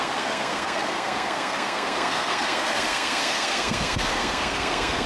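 Sea water washing and surging, swelling about three seconds in, with a few low knocks of wind on the microphone shortly after.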